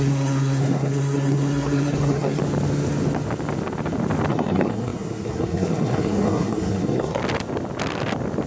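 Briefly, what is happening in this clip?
HDX T9.8 BMS two-stroke outboard running at a steady high speed, pushing the inflatable boat on the plane.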